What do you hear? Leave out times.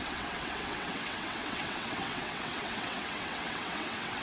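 A steady, even hiss of noise, with little low rumble and no change in level.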